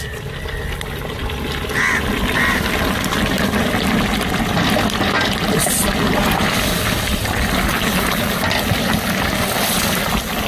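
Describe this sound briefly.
Goat meat and tomatoes cooking in a large aluminium pot over a wood fire: a steady sizzle and bubble as a long wooden spoon stirs and scrapes through it to keep the meat from sticking to the bottom, with a few sharp knocks of the spoon against the pot.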